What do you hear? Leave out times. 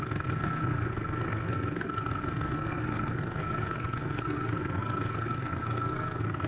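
An engine idling steadily, with a constant high whine running over its low running noise.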